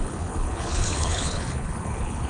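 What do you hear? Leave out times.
Spinning fishing reel being cranked in short spurts, each a brief whirring hiss with pauses between, as a hooked turtle is brought in. A low rumble runs underneath.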